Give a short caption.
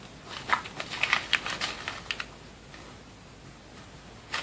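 Light handling noises from a zippered leather sheath and a paper silica gel packet.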